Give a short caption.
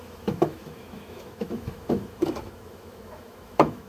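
Honeybees buzzing in large numbers around open hive boxes.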